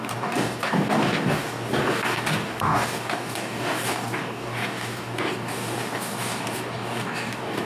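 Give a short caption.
Irregular knocks, taps and clatter of things being handled and set down in a small kitchen, over a steady low hum.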